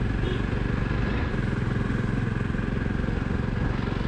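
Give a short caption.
Motorcycle engine running steadily under way.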